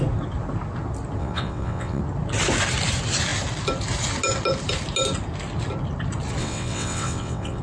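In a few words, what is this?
chopsticks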